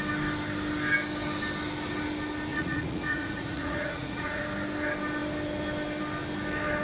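STYLECNC STM1530C CNC router's spindle running and engraving a decorative pattern into a board: a steady hum with a higher whine that keeps swelling and fading.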